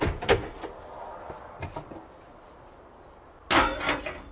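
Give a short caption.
A run of sharp knocks and clicks.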